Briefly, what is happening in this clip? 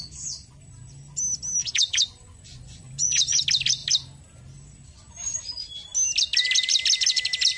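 Bar-winged prinia (ciblek) singing.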